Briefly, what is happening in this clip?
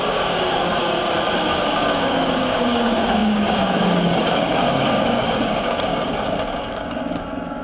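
Electric drive motor and chain of a Honda CBR600 EV conversion spinning the raised rear wheel after a throttle blip, its whine falling steadily in pitch as the wheel coasts down.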